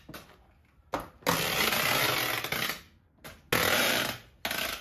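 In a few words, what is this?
power tool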